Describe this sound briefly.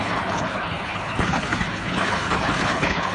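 Fireworks display.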